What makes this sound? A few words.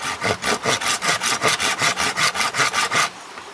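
hand saw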